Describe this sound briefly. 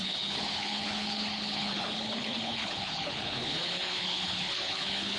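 Diesel engine of a concrete pump or mixer truck running steadily, its pitch dipping and recovering several times as the load changes.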